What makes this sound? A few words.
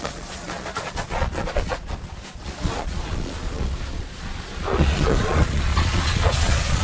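hose spray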